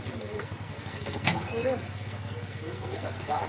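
A boat's engine idling with a steady low drone under men's voices talking in the background, and one sharp knock near the middle.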